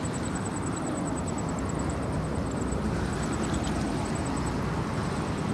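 Steady low outdoor rumble with no distinct event, with a faint, fast high-pitched ticking running through it.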